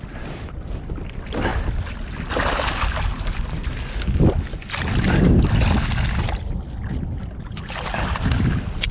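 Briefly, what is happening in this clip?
A hooked flathead thrashing and splashing at the surface beside a plastic kayak, with wind gusting on the microphone.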